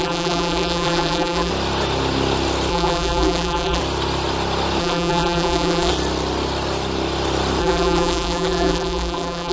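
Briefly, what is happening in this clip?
Homemade stump grinder at work: a Honda GX390 single-cylinder four-stroke engine running steadily under load, driving a Leonardi M1 Blueshark cutter wheel that grinds into a hardwood stump and throws wood chips.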